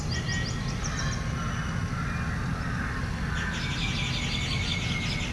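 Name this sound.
bird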